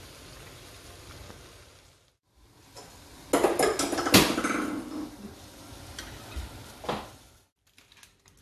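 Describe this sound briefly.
Low sizzling from the coconut-milk cassava-leaf stew in its pot on a gas burner.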